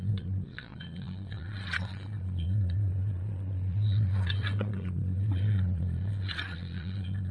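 A boat engine droning steadily and low, with scattered light clicks and clinks over it.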